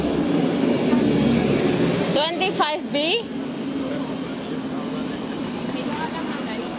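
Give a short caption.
Busy street traffic noise, cars driving by close at hand, with voices nearby.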